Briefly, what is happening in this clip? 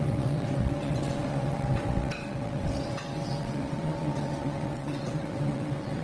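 Forks and spoons clinking and scraping against ceramic plates as two people eat, many short clinks scattered throughout, over a steady mechanical hum with a few held tones.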